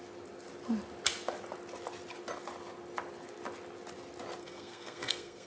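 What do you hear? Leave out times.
Scattered light clicks and knocks of a metal cake pan being handled as a steamed cake is eased out of it, about four sharper ones, over a steady faint hum.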